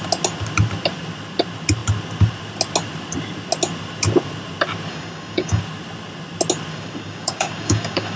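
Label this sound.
computer mouse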